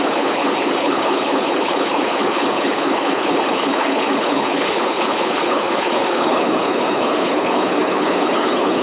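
Steady, even noise of ship engine-room machinery running, with no change in level and little deep rumble.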